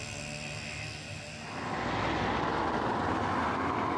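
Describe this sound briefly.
A tram approaching close by.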